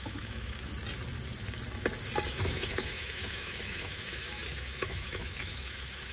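Sliced onions and seeds sizzling in hot oil in a metal pot. The sizzle swells about two seconds in as a spatula starts stirring, with a few sharp scrapes and taps of the spatula against the pot.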